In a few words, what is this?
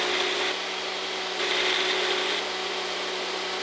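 blender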